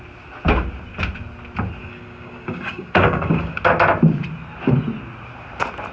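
Footsteps stepping down out of a railcar doorway and walking on gravel ballast: a string of irregular heavy thuds and crunches.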